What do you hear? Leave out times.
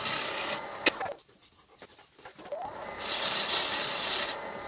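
Bowl gouge cutting a spinning fruit-wood bowl on a wood lathe.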